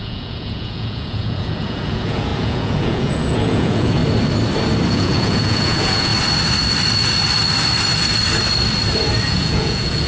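A train approaching and rolling past: a rumble that builds steadily to its loudest about seven and a half seconds in, with a steady high-pitched wheel squeal joining from about three and a half seconds in.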